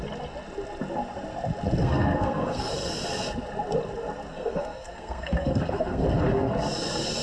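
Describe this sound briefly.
A scuba diver breathing through a regulator underwater.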